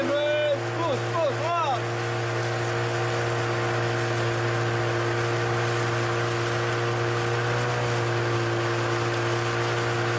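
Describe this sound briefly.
Small motorboat's outboard engine running steadily, heard from on board.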